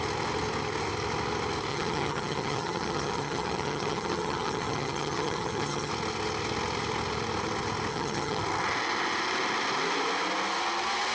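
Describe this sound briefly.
Turbocharged no-prep drag cars' engines idling loudly and steadily at the starting line.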